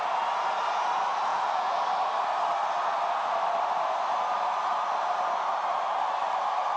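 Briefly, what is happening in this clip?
A large congregation shouting together at full voice: a loud, unbroken wall of many voices with no single voice standing out.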